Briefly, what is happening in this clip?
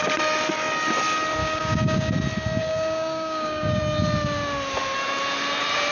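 Small electric RC plane in flight: its Turnigy 2200 KV brushless motor and 6x4 propeller whine overhead as a steady buzzy tone, its pitch drifting gently up and down.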